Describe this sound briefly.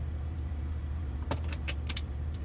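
Steady, loud low drone of an engine running nearby.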